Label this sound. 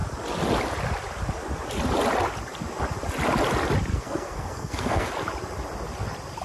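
lake waves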